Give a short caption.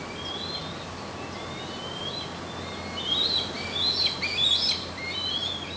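Birds chirping.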